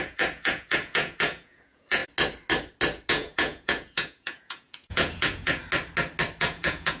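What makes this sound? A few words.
wood chisel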